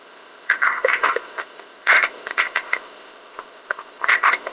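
Hard plastic Mega Bloks building-block sections clicking and clacking against each other as two halves are fitted and pressed together, in three short bursts of clicks.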